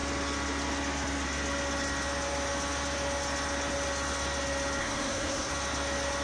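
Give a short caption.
Axe-handle turning lathe running steadily.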